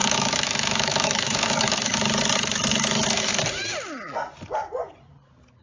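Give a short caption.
Pneumatic impact wrench loosening a 14 mm seat-belt anchor bolt, releasing the tension on a seat belt locked in an accident.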